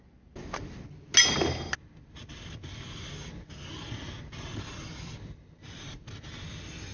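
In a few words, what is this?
angle grinder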